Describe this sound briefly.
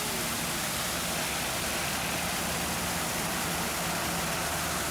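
Mobil Sweeper street sweeper working, its engine running under a loud, steady hiss of spinning brooms scrubbing the pavement. The engine's low hum is stronger in the first part and eases back later.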